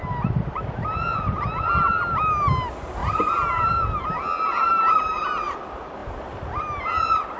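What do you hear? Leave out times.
A flock of Eurasian oystercatchers calling in flight: many overlapping piping calls, one after another.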